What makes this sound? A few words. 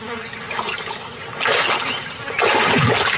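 hippo splashing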